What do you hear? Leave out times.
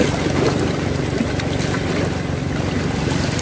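Sea waves washing against a rocky shoreline with wind on the microphone, a steady wash that swells louder a few times as bigger waves come in.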